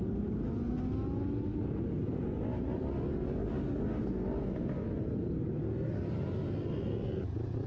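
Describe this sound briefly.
Motorcycle engine accelerating through the gears, its pitch climbing and dropping back again and again with the shifts.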